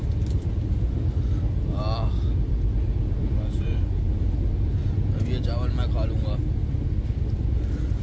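Steady low rumble inside a train passenger coach, the running noise of the train. Short snatches of voices come about two seconds in and again around six seconds.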